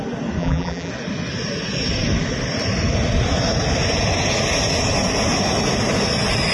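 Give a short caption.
Dassault Rafale fighter jet flying past.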